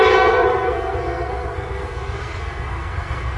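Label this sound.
train horn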